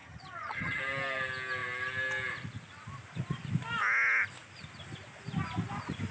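Crows calling: a long, drawn-out nasal call for about two seconds, then two short, loud, harsh caws, one about halfway through and one near the end.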